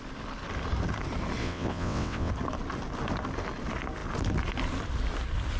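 Bicycle moving up a climb: a steady noisy crunch and rattle of the tyres and bike, with wind on the microphone and a louder clunk about four seconds in.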